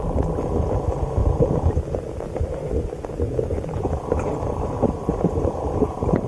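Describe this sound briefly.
Muffled water noise picked up by a camera in a waterproof housing held under the surface: a steady gurgling rumble.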